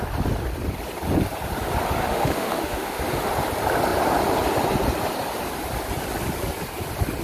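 Sailing yacht's hull driving through rough water, the bow wave rushing and foaming along its side and swelling louder from about one and a half seconds in until just past five. Wind buffets the microphone in gusts throughout.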